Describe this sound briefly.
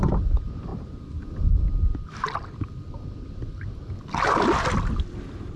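Handling noise from a camera being moved against clothing aboard a kayak.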